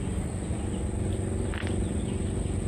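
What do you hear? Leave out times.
Outdoor summer ambience: a steady high-pitched insect chorus over a low steady rumble.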